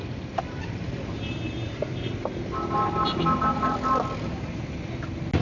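Steady low rumble of street traffic, with a few sharp clicks of the spatula against the frying pan as the cream sauce is stirred. A faint pitched tone, like a distant horn, sounds for about a second and a half near the middle.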